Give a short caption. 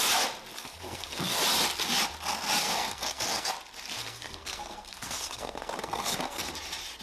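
Crinkling and rustling of packaging being handled and opened, in loud irregular bursts.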